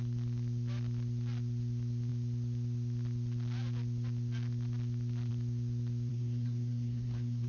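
Steady electrical hum with a stack of low steady tones, from the surveillance recording's audio line. Faint, indistinct voices of the bar crowd come through underneath now and then.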